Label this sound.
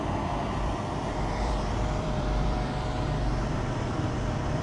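gas torch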